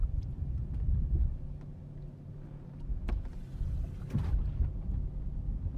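Boat noise on open water: a low rumble of wind and water with a faint steady hum, a few sharp clicks and knocks on the boat, and a brief rush of noise about four seconds in.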